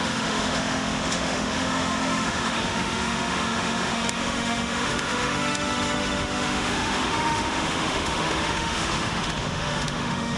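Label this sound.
race car engine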